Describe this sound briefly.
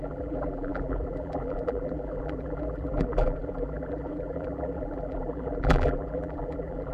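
Steady noise of riding a bicycle on a wet road: tyre hiss and wind on a bike-mounted camera, with traffic standing alongside.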